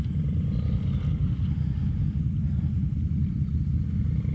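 Quad bike (ATV) engine running steadily at low revs while wading through deep water, a dense, even low rumble.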